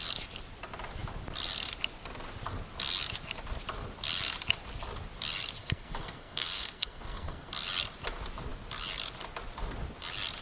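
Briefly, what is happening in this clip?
Ratchet wrench with a 27 mm socket unscrewing a cartridge oil-filter cap.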